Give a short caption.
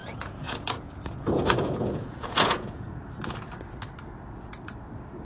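Hand seaming pliers clicking and scraping on a metal roofing panel as its edge is bent over.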